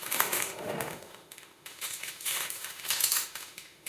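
Thin plastic packaging crinkling and crackling in the fingers as it is opened, in a run of short crackles.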